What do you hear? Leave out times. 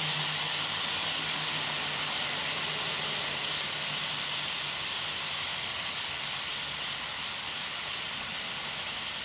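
HO scale model trains, NKP RS-11 diesels with a freight and a PA-1-hauled passenger train, running on floor track: a steady whir of metal wheels rolling on rail and the locomotive motors' low hum.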